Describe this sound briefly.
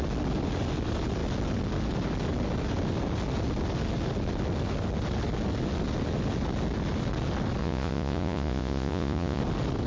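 Steady, heavy wind noise rushing over a camera strapped under the wing of an agricultural airplane in flight, with the plane's own noise blended in.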